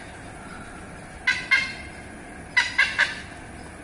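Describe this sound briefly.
Oriental pied hornbill calling: about nine short bouts of rapid repeated notes.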